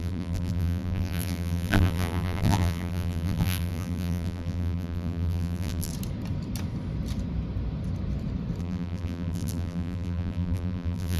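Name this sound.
toy parts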